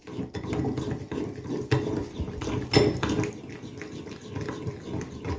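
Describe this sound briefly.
A metal spoon stirring a thick olive-oil and spice marinade in a ceramic bowl: continuous scraping against the bowl with scattered clinks.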